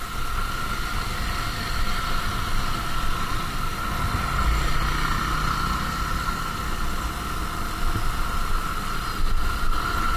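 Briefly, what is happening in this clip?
Motorcycle riding at speed: wind rumbling over the microphone, with the bike's running and road noise underneath.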